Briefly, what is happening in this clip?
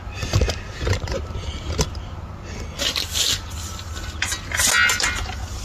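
Solar panel cables and their plastic plug connectors being handled and fitted by hand: irregular small clicks, taps and rattles.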